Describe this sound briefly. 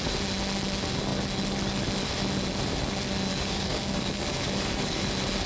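3DR Solo quadcopter's electric motors and propellers running steadily in flight, heard from the camera carried on the drone. A loud steady hum with a low tone that wavers and briefly drops out now and then, over rushing air noise.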